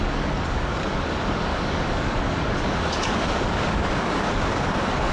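Waves washing in the surf, with wind buffeting the microphone. Two faint clicks come a little over two and a half seconds in.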